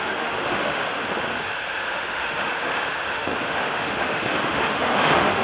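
Airflow rushing over the microphone during a tandem paraglider flight, a steady rush that swells briefly near the end.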